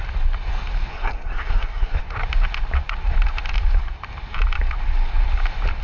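Mountain bike, a Santa Cruz Nomad, rolling fast down a dirt trail: heavy wind rumble on the mounted camera's microphone, with tyres on loose dirt and a steady stream of quick clicks and rattles from the bike over bumps. The rumble drops briefly about three and a half seconds in.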